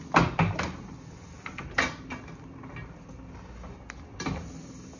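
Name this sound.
printing press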